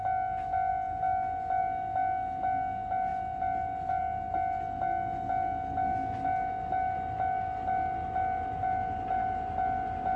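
Railway level-crossing warning bell ringing steadily, about two strokes a second, over the low rumble of a slowly passing train.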